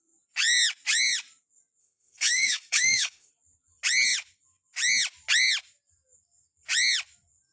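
Piping crow (Sulawesi crow) calling seven times, mostly in pairs. Each call is a short, loud squawk that rises and falls in pitch.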